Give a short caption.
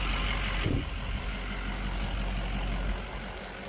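Ford Power Stroke diesel pickup idling.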